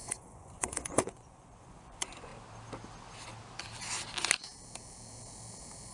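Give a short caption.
Camera handling noise: a few sharp clicks and scrapes.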